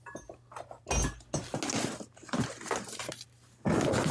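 Handling noise of a fabric Milwaukee Packout structured tool bag and its contents: scattered light clicks and clinks, then a louder rustle near the end.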